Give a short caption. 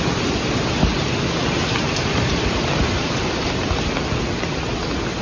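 Steady rain falling on leafy trees, an even hiss with a few faint drop ticks.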